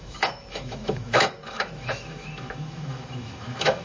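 A few sharp metal clicks and knocks, the loudest about one and a half seconds in, as a steel aftermarket lower control arm is handled and fitted onto its mount under the car.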